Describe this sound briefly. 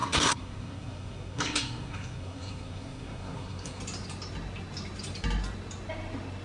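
Putting together dog food in stainless steel bowls.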